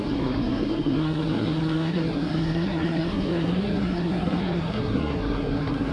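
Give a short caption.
Racing kart engine running at speed on track, heard onboard with wind noise.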